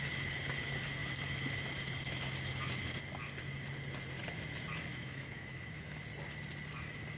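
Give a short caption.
Crickets trilling steadily, high and pulsing, over a low hum.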